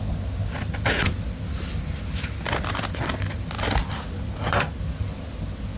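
Scissors snipping through goat hair on a hide: a handful of short, crisp cuts spread over a few seconds, the loudest about three and a half and four and a half seconds in.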